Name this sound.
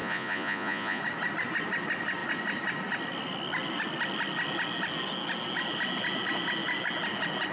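animal calls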